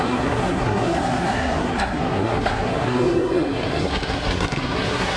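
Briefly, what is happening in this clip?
Drift car engine heard from on board, revving hard with its pitch swinging rapidly up and down while the car slides through a corner on the throttle, with tyre and wind noise.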